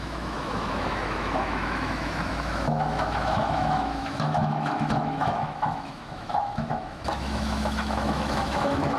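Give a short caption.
Diesel engines running as a dump truck's hydraulic hoist raises its loaded tipper bed, with repeated hissing and scattered knocks.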